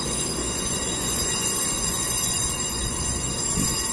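TRA EMU3000 electric multiple unit standing at the platform, its onboard electrical equipment giving a steady high whine of several fixed tones over a low hum.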